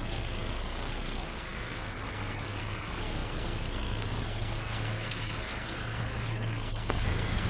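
A calling insect giving a high, even-pitched buzz about half a second long, repeated roughly once a second, over a low steady hum.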